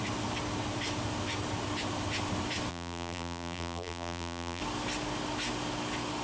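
Brush tip of a Tombow watercolor marker stroking across card paper: a string of short, irregular scratchy strokes, a couple a second.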